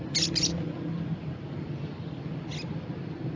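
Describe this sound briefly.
Male olive-backed sunbird (sogon) giving short, sharp high chips.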